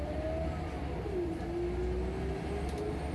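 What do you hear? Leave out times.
Scania L94UB bus with a nine-litre five-cylinder diesel, heard from inside the saloon while under way. A steady low engine rumble runs under a drivetrain whine that rises in pitch as it accelerates.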